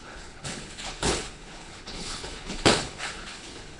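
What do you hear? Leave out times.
Boxing gloves landing punches during sparring: irregular sharp impacts, a few much louder than the rest.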